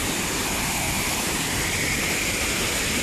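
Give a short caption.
Keila River water rushing over shallow rapids and the nearby falls: a steady, even rush with no break.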